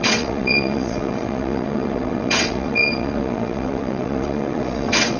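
Camera shutter firing three times, about two and a half seconds apart. Each shot is followed a moment later by a short high beep.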